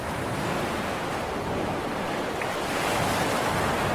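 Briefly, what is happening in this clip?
Ocean surf washing onto a beach.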